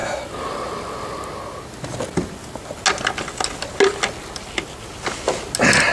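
Relay cable plugs being fitted onto the metal audio connectors of an AN/PRC-77 radio, with the cable handled: a series of sharp clicks and knocks, the loudest about three and a half seconds in, and a short rustle near the end.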